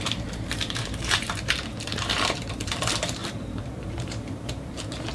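Foil wrapper of a baseball card pack crinkling and tearing as it is ripped open, densest for the first three seconds or so, then a few lighter crinkles.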